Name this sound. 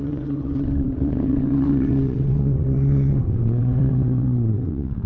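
engine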